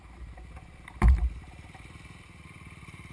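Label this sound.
dirt bike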